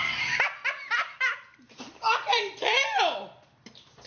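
People laughing in short, repeated bursts, with a loud laugh near the start and another round about two to three seconds in.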